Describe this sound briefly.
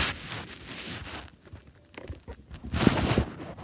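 Handling noise as cloth rubs and brushes against the phone's microphone.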